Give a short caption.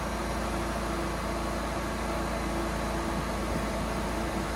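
SCAG V-Ride II stand-on mower's engine running steadily as the machine plows snow.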